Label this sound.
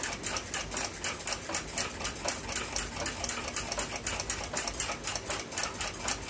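clock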